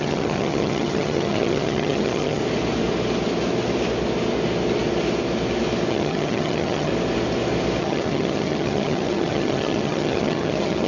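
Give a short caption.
Ice-making plant machinery running, a loud steady drone: a constant hum of several held tones with a hiss over it.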